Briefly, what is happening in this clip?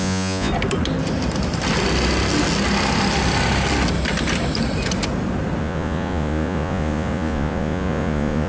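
Hikari pneumatic elastic-joining sewing machine running an automatic cycle.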